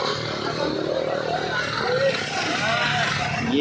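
Road traffic on a bridge: a passing vehicle's engine fading away just after the start, then a low traffic rumble with faint voices of passers-by. A man's voice speaks briefly near the end.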